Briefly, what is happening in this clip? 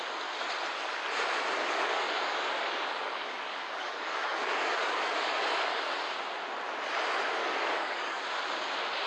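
Small waves washing onto a lakeshore.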